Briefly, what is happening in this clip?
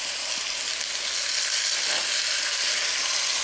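Wine sizzling and crackling steadily in a hot braising pot as it cooks off with browned veal shanks: the pan is being deglazed and the alcohol reduced.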